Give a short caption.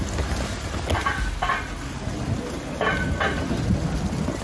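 Riding a bicycle on a cycle track.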